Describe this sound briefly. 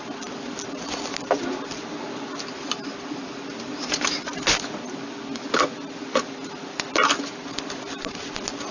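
Scattered light clicks, taps and short rubbing sounds of hands handling a vinyl-wrapped tennis racket frame.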